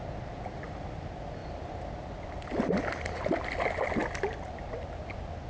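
A hooked chub splashing at the water's surface as it is brought in: a burst of splashes starting about three seconds in and lasting under two seconds, over the faint steady sound of a stream.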